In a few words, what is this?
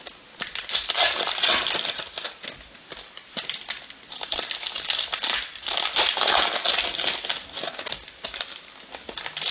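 card pack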